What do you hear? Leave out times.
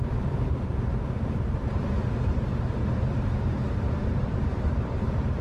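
A 1971 Chevrolet Chevelle Malibu at steady cruising speed, heard from inside the car: a constant low engine drone mixed with tyre and road noise. Several oncoming cars pass with brief whooshes.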